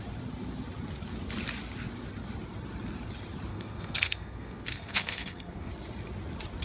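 Tortoise eating watermelon: short wet crunching and rustling as the melon is bitten and the rind is shifted on dry leaves. The noises come in a few brief bursts, the loudest clustered around the middle, over a steady low hum.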